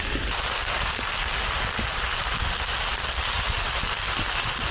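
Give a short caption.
Food frying in a pan.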